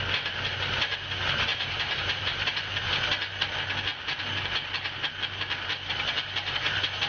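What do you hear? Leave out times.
Antique Rockford metal lathe running, its four-jaw chuck spinning while the tool bit takes a facing cut across a square metal plate.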